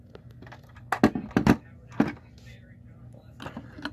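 Sharp clicks and taps of a die-cast model stock car being handled and turned over in the fingers, a quick cluster about a second in, another a little later and a few more near the end.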